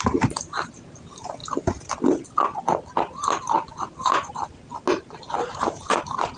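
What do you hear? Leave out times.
A person chewing and crunching food right at the microphone, with many irregular crisp crackles and wet mouth sounds.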